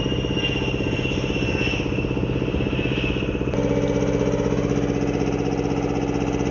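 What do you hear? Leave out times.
Steady drone of engines on an aircraft flight line, a low hum made of several held tones.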